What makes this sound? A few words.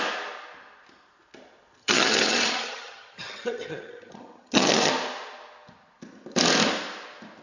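cordless drill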